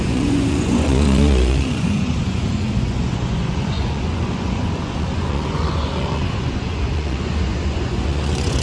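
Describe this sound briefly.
Road traffic: engines running and vehicles passing.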